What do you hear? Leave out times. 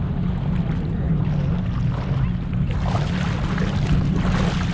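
Jet ski engine running with a steady low drone.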